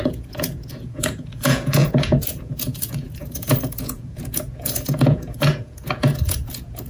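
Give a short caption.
Handling noise from a Smith & Wesson M&P Shield pistol being fitted with a plastic-coated cable lock: irregular clicks, clacks and light clinks as the gun is turned over on the desk and the cable is threaded through it and pushed into the lock head.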